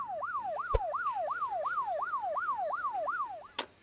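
Police siren in yelp mode, its pitch swooping rapidly up and down about three times a second, cutting off shortly before the end. A single sharp click sounds about a second in.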